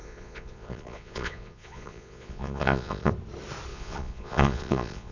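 MGB front coil spring being worked by hand into its seat in the suspension: a run of irregular knocks and clinks, sparse at first and coming thicker and louder from about halfway.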